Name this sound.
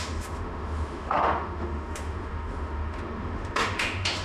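spice grinder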